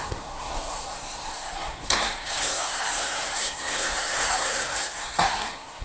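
1:16 scale toy RC stunt monster truck in its spin mode: small electric drive motors whining and plastic tyres scuffing as it whirls and tumbles on a laminate floor, with sharp knocks about two seconds in and again near the end as it tips and lands.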